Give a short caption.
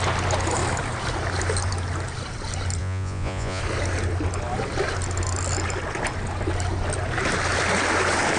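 Sea washing against a rock jetty with wind on the microphone: a steady rushing noise.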